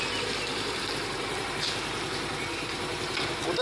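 A motor vehicle engine idling steadily, with a short loud sound just before the end.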